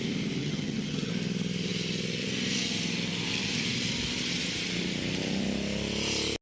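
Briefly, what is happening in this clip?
Road traffic: vehicle engines running with general street noise.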